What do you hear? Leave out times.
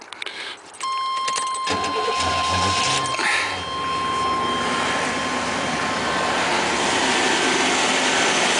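A few clicks.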